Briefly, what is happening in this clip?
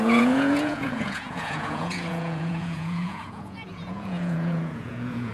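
A drift car's engine revs up and down as it slides sideways.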